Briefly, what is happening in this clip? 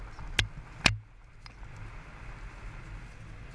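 Fat-tyre electric mountain bike (Haibike Sduro FullFat Six) riding down a rough dirt and gravel singletrack: tyre noise and rattling over the stones, with wind rushing over the camera microphone.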